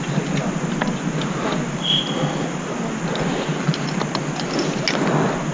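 Light scattered clicks and scrapes of a climber moving on rock: metal climbing gear (carabiners and quickdraws) knocking against the harness and rock, with one sharp click near the end.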